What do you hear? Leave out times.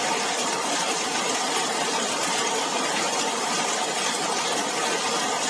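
Heavy rain falling steadily on a corrugated zinc roof, an even, dense patter.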